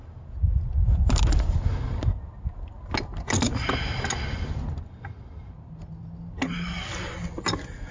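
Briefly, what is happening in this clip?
Small metal parts and tools clicking and clinking as hands work at a pit bike's handlebar mount.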